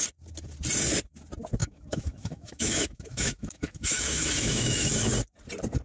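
Cordless drill driving a 4-5/8 inch hole saw into plywood, grinding and scraping in short stop-start bursts, then one longer steady cut near the end.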